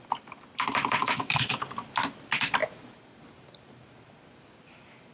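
Typing on a computer keyboard: three short runs of quick key clicks that stop about halfway through.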